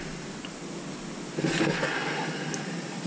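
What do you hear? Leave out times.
Lazy Susan turntable carrying a painted canvas, spun round by hand.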